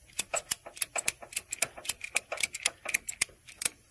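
Ratchet tie-down strap being cranked: a quick, uneven series of sharp clicks from its ratchet, about three or four a second, as the strap is tightened to pull the loose radiator core support over.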